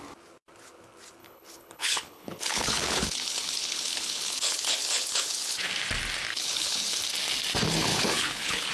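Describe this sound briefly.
Food sizzling as it fries in a pan, with scrapes and clatters of stirring and tossing.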